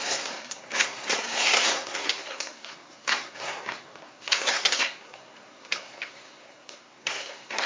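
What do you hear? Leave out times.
Packaging rustling and crinkling in irregular bursts, with small clicks and knocks, as the padded parts of a flat-pack shelving unit are unwrapped and handled.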